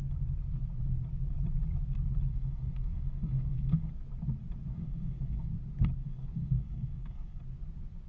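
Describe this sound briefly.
Bass boat's outboard motor idling, a steady low rumble, with a few sharp knocks on the hull or deck.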